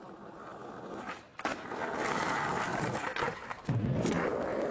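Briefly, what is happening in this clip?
Skateboard wheels rolling and rumbling.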